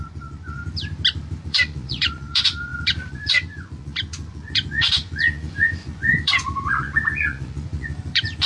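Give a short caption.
Black drongo singing vigorously: a fast, varied string of sharp clicking notes mixed with chattering and short slurred whistles, over a steady low hum.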